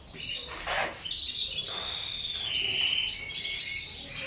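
Several caged canaries singing at once: a dense run of overlapping high chirps and rapid trills.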